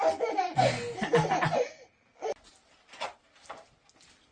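Laughter, a loud burst lasting under two seconds, followed by a few short faint sounds.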